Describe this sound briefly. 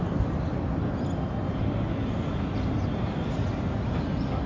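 Steady low rumble of outdoor background noise, with faint, short, high bird chirps now and then.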